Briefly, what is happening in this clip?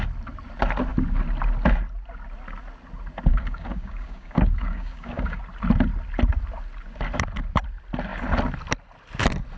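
Water rushing and splashing against a surfboard-mounted action camera as the board rides through small breaking surf, over a constant low rumble on the microphone.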